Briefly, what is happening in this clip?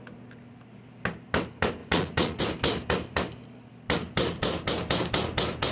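Hammer tapping on a cut-off flathead screwdriver set into a stripped Phillips-head screw in a cast-metal jackhammer housing, to bite in and break the screw free.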